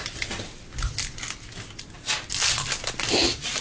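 A trading-card pack's wrapper crinkling and tearing as it is ripped open by hand, quiet at first, with sharp crackles in the second half.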